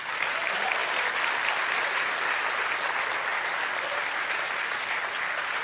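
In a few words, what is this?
applause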